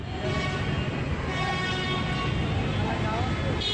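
Street traffic rumble with a vehicle horn held in one long steady note from about one and a half seconds in until just before the end.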